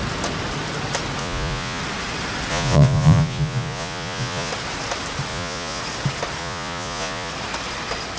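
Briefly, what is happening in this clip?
Steady rain with scattered drops ticking on a nearby surface.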